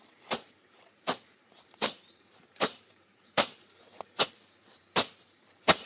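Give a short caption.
Machete slashing through grass and weeds close to the ground.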